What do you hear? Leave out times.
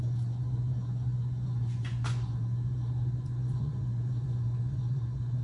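A steady low hum throughout, with a few faint clinks of a serving spoon against a pot as steak and gravy are spooned out.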